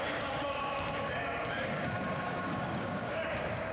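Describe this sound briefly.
A basketball being dribbled and bouncing on a wooden gym floor during play in a large sports hall, with voices heard over it.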